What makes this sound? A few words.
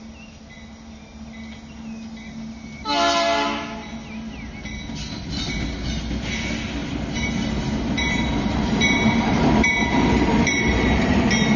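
freight train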